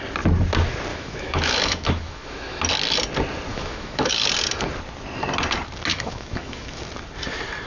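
Ratchet with a 3/4-inch hex bit clicking faintly in short, spaced bursts as a motorcycle fork cap is cranked loose, breaking it free.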